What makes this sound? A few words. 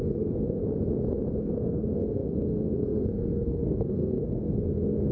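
motorcycle engine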